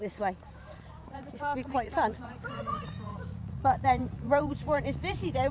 Efford Walk One: About the walking bus on Military Road - About the walking bus on Military Road
Plymouth, UK, 14 September 2010